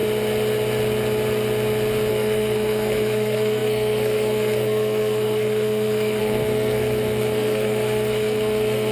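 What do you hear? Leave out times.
Powered parachute's engine and propeller running steadily through the takeoff and climb, a loud, even note that holds without a break.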